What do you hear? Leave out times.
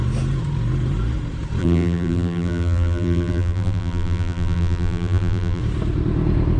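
Kawasaki Ninja 1000's inline-four engine pulling up a steep, rocky dirt track, the revs rising and falling with the throttle as the rider works over stones and pebbles.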